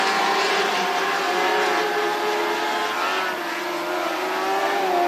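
Several Lightning sprint cars with Suzuki motorcycle engines running at racing speed around the track. The engine note is steady with small rises and falls in pitch, easing a little halfway through and then building again.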